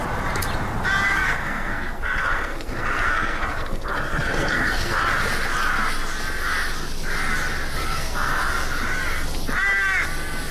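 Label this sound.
crow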